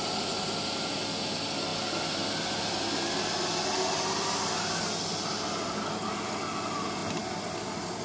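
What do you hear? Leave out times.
Neato robot vacuum running across carpet in spot-cleaning mode, its motors giving a steady whirring hum.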